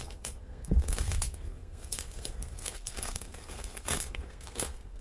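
Dry grass and brush rustling and crackling underfoot in irregular, scattered steps.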